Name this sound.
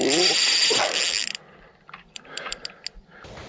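fishing reel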